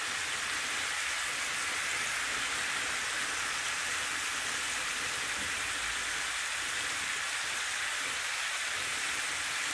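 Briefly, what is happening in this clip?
Thin slices of pork neck sizzling steadily in an oiled frying pan.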